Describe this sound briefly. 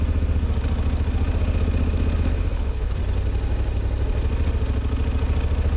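Yamaha XSR700's CP2 parallel-twin engine running at low revs through an SP Tadao Power Box Full RS aftermarket full exhaust while riding slowly, a steady low exhaust note. The revs rise and fall a little several times.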